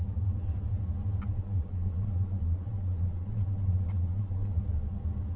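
Steady low rumble of a home heating system running, with a few faint ticks over it.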